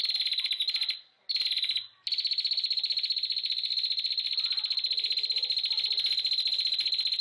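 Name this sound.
prinia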